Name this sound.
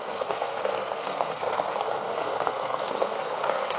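deep frying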